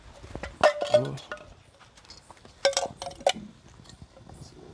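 A metal utensil clinking against a metal cooking pot: a few sharp clinks in groups, about a second in, around three seconds in and once near the end. Some of the clinks leave a short metallic ring.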